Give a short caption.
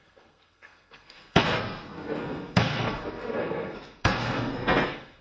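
A heavy punching bag hanging on a chain being hit hard: three sharp smacks.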